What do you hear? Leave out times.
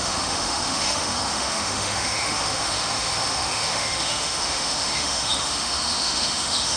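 Small songbirds singing over a steady background hiss.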